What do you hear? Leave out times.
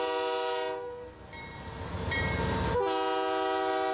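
Union Pacific diesel locomotive's air horn, a chord of several tones, sounding the long-long-short-long grade-crossing signal: two long blasts, a short one.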